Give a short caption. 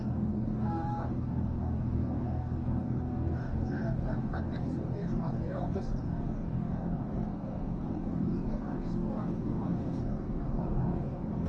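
John Deere tractor engine running steadily under load while mowing grass, heard from inside the cab, with the mower running behind.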